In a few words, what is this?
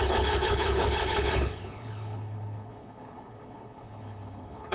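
fuel pump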